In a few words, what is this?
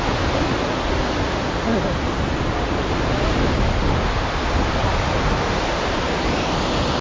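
waterfall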